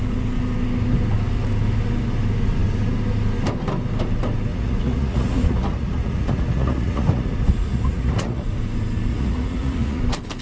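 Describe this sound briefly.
Caterpillar 325B tracked excavator's diesel engine running steadily under load while its demolition grab tears apart a house roof.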